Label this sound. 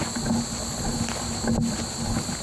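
footsteps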